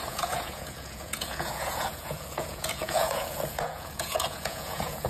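A spatula stirring mutton and spice powders in a pressure cooker, with irregular sharp scrapes and knocks against the pot's metal side. Under them is a steady sizzle of the meat frying in oil.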